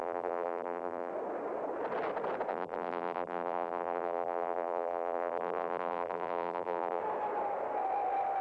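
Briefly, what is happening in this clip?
Jet engine noise: a steady roar.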